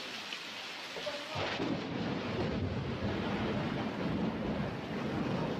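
Rain falling steadily, then a loud clap of thunder breaks out about a second in and rumbles on heavily over the rain.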